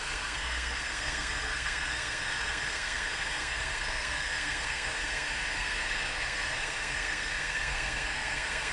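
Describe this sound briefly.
Electric hot air gun running steadily, a constant airy rush from its fan and nozzle as it shrinks red heat-shrink tubing over a crimped cable terminal.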